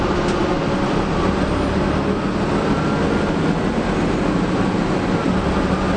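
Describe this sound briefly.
Inside the cabin of a 2011 Gillig Advantage low-floor transit bus on the move: steady engine, drivetrain and road noise, with faint whines that rise slowly in pitch and drop back several times.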